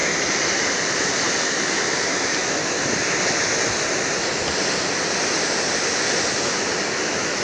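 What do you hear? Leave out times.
Flash-flood torrent of muddy water rushing steadily.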